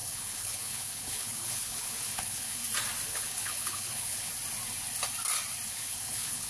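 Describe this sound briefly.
Ground chili, garlic and shallot spice paste frying in oil in a wok, stirred with a silicone spatula: a steady sizzle with a few short scrapes of the spatula.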